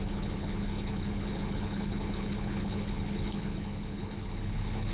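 Caterpillar C9.3 six-cylinder diesel engine in a 966M wheel loader idling steadily at about 650 rpm.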